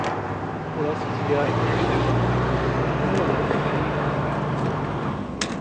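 Steady vehicle and street background noise with a low hum, a couple of brief faint voices, and a few sharp clicks at the start and near the end.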